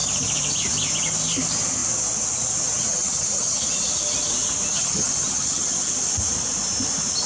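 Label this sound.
insects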